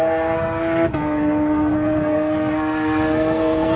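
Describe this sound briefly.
Racing motorcycles running flat out, their engine notes held high.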